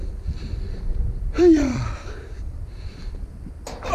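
A man's short breathy vocal sound, falling in pitch, a little before halfway through, over a steady low rumble; a single sharp click just before the end.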